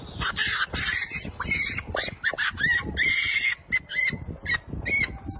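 Macaque screaming: noisy screeches, then a rapid run of short, high arching squeals.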